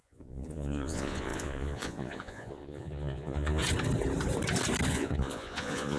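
Four-wheel-drive car driving fast over a rough gravel track, heard from inside the cabin: a dense rumble of tyres and suspension with frequent knocks and jolts, and the engine running under load.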